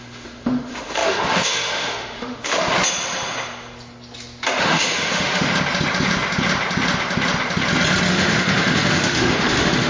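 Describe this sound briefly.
Small engine of a chemical mixer's transfer pump being started.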